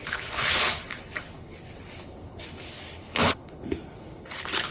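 Small paper gift bag being picked up and handled, rustling, with a few light clicks and one sharp tap about three and a half seconds in.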